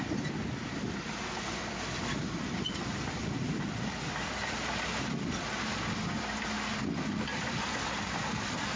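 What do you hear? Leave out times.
Shantui crawler bulldozer's diesel engine running steadily under load as the dozer pushes a pile of broken rock and gravel.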